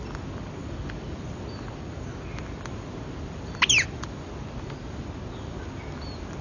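Rose-ringed parakeet pecking rice off a wooden plank, a few faint scattered clicks, then one short, shrill call about four seconds in. A steady low background noise runs underneath.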